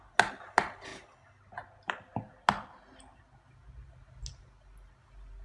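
A metal utensil clinking and scraping against the bowl while stirring flour into a wet egg-and-butter mixture for bread dough. There are about eight sharp clicks in the first three seconds, then softer stirring.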